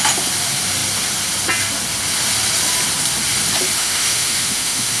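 Pig intestine frying in a wok, a steady hissing sizzle, with a few brief clicks as a wooden spatula stirs and knocks against the pan.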